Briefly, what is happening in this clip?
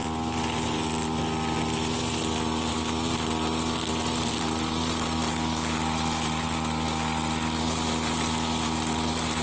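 Brush cutter with a nylon trimmer line running at high revs while cutting grass.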